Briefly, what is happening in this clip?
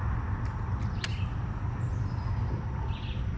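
Outdoor ambience on the water.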